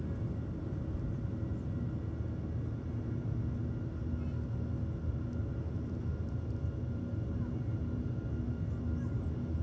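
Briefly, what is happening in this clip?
Boeing 737 jet engines at takeoff thrust, heard from inside the cabin over the wing.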